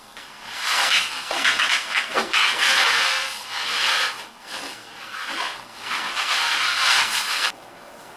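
Hand work against a long aluminium guide-rail profile: a few sharp knocks about half a second in, then long scraping, rubbing strokes along the metal, stopping suddenly about seven and a half seconds in.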